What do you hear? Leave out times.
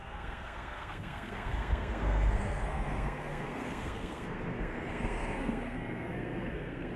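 Street traffic.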